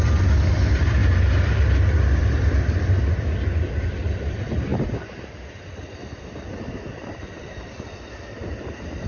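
Amtrak GE P42 diesel locomotives rumbling loudly as they pass close by, followed about five seconds in by a sharp drop to the quieter rolling of Superliner bilevel passenger cars over the rails.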